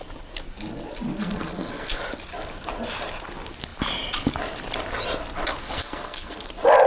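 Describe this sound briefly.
Close-miked eating sounds: wet chewing and lip smacking as rice and beef curry are eaten by hand, with soft squelches of fingers mixing rice and curry.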